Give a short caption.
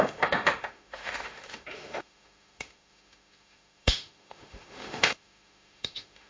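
Light metal clicks and scrapes of a feeler gauge being slid between the cam and valve shim of a Yamaha XS1100 cylinder head, checking valve clearance.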